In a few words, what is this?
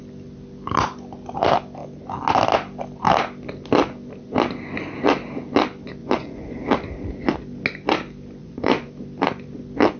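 chewing chalk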